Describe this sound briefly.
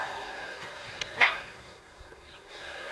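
Scottish Terrier barking in play, repeated short barks in quick runs.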